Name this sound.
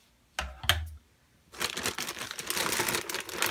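plastic bag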